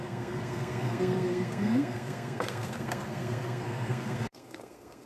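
Range hood exhaust fan running over the stove with a steady hum, with two light clicks a little after two and a half seconds in. The sound drops off abruptly about four and a half seconds in.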